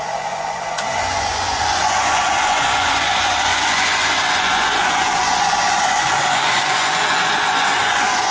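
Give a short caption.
Small handheld mini hair dryer running continuously, blowing wet acrylic paint outward across a canvas.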